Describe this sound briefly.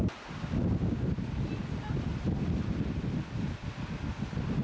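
Wind rushing over the camcorder microphone on a ship's open deck, a heavy low rumble.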